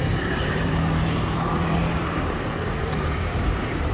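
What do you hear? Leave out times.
Street traffic: car engines running.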